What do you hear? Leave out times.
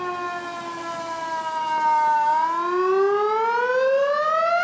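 Fire station alarm siren wailing to summon volunteer firefighters.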